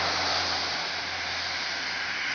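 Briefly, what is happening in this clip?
Road traffic on a wet, slushy street.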